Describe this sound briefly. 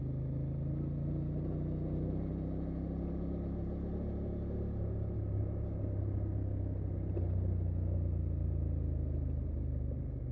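2023 Honda Transalp XL750's 755 cc 270° parallel-twin engine pulling under throttle.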